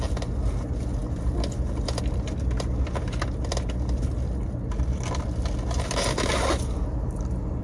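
Steady low hum inside a car, with scattered faint clicks and rustles and a brief louder rustle about six seconds in.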